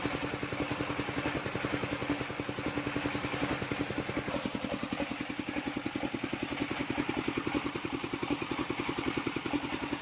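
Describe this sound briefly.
Engine of a truck-mounted circular sawmill running steadily with a fast, even beat while its circular saw blade rips wooden planks fed through it, with a few sharp knocks of timber.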